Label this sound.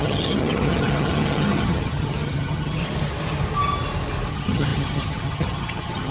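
garbage truck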